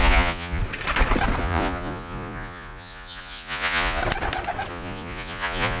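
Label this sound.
dove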